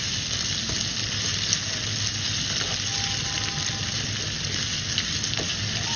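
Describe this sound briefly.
Sliced onions sizzling steadily in hot oil in a black wok, frying until soft but not browned. A spoon stirring them gives a few light clicks against the pan.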